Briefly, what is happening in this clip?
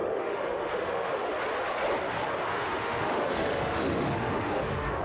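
Jet noise from a Eurofighter Typhoon's twin Eurojet EJ200 turbofans as the jet flies its display overhead: a steady rushing sound that grows a little louder.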